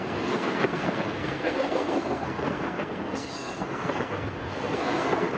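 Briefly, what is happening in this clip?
Double-stack intermodal well cars rolling past: a steady rumble and clatter of steel wheels on the rails.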